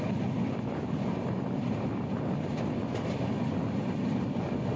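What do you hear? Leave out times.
Steady rumble and clatter of train wheels running on the rails, heard from the side of a moving passenger coach, with a few sharper clicks over rail joints.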